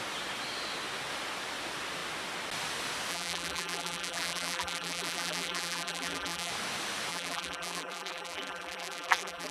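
Steady outdoor background hiss, a rushing noise with no clear source, with a few faint high chirps. About two-thirds of the way through, a faint rapid high-pitched repeating trill and a couple of small clicks come in.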